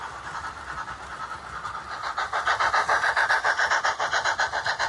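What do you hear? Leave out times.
OO-scale model train running past on its track.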